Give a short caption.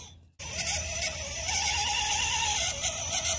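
Electric motor and gearbox of a radio-controlled scale pickup truck whining, rising and falling in pitch with the throttle as it drives through mud and water.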